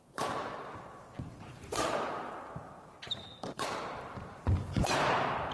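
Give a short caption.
Badminton racket smashing shuttlecocks.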